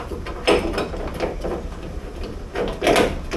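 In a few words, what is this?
car door lock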